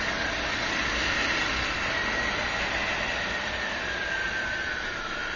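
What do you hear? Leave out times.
Honda XR250's single-cylinder four-stroke engine running steadily under way, its note slowly falling and rising with road speed, over steady wind and road noise.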